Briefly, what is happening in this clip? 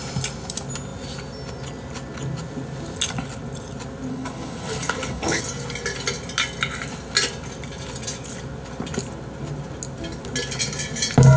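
Stainless steel vacuum bottle being handled: faint scattered clicks.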